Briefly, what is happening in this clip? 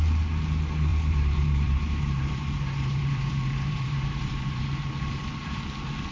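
A train running past.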